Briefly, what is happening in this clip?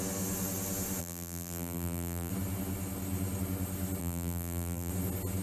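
Steady machine drone from an ultrasonic tank in operation.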